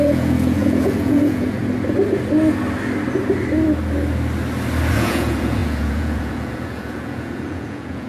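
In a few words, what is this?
pigeon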